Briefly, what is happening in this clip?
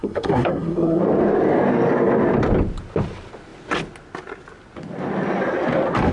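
Honda N-VAN's sliding side door rolling along its track, a few clicks and knocks.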